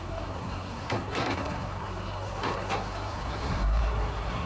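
Miniature model tractor running: a steady low motor hum, with a few short scraping knocks a little over a second in and again near three seconds, and a brief low surge near four seconds.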